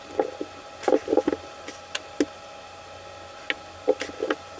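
A dozen or so small, sharp clicks and taps, some in quick clusters, from a folding knife and its small parts being handled during reassembly. A faint steady hum runs underneath.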